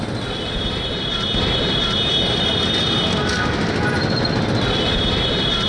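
Busy road traffic: engines of auto-rickshaws and motorbikes running as a steady rumble that grows louder about one and a half seconds in, with a thin high whine above it.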